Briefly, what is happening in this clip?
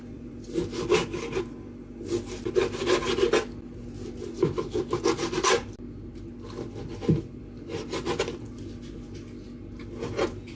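Chef's knife chopping on a plastic cutting board.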